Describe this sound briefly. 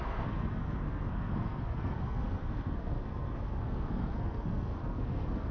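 Car driving along a street: steady low rumble of road and wind noise.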